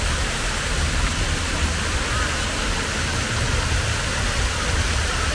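Outdoor city street ambience: a steady low rumble with an even hiss over it and no distinct events.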